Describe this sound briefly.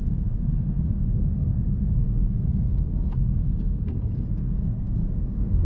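Car driving at a steady pace: a steady low rumble of engine and road noise, with a few faint ticks in the later part.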